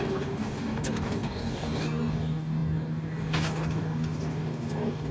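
Bus engine running and tyres on the road, heard from inside the driver's cab while driving: a steady low hum over road noise, with a few light clicks or rattles.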